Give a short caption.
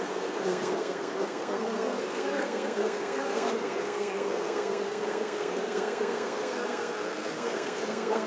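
Many honeybees buzzing in flight, a dense steady drone.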